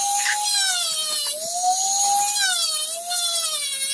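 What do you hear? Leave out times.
Small electric rotary tool whining as its bit grinds and shapes a copper-coloured metal knife guard, including its slot. The pitch sags and recovers several times as the bit is pressed into the metal.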